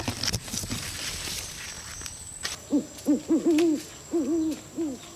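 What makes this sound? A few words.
owl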